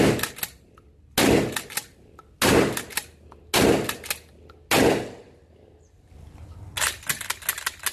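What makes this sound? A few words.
shotgun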